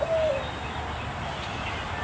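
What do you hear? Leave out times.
Birds calling.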